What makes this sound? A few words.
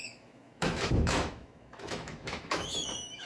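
thuds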